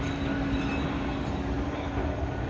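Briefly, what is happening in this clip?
Blackpool double-deck tram rolling slowly past on street track.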